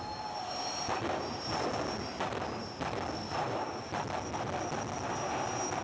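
Jet-powered drag car's turbine engine running loudly: a continuous rushing noise with a steady high-pitched whine over it.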